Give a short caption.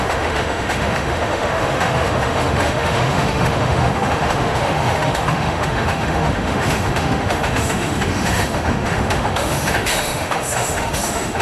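Freight train of tank cars and coal gondolas rolling past: a steady rumble and rattle of the cars, with the wheels clicking over the rail joints.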